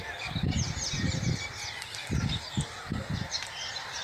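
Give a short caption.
Birds chirping and calling: many short, high chirps and some harsher calls scattered throughout.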